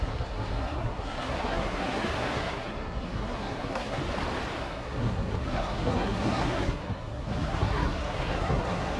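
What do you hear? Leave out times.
Small ocean waves breaking and washing up the sand at the water's edge in repeated surges, with wind buffeting the microphone in a steady low rumble.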